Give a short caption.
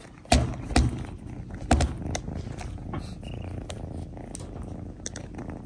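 Red tabby kitten purring close to the microphone, with scattered sharp clicks and knocks as it paws and bites at the camera and the cage wire.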